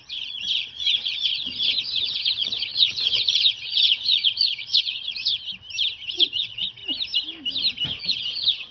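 A brood of about thirty day-old meat chicks peeping constantly, many shrill peeps overlapping several times a second.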